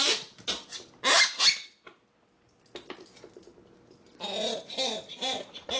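Rubber squeaky dog toy squeaking in repeated bursts, with a short pause about halfway and quick, rapid squeaks near the end.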